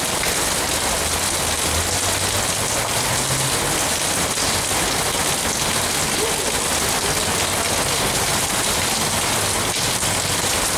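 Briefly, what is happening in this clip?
Steady rain falling, a continuous hiss dotted with many small drop ticks.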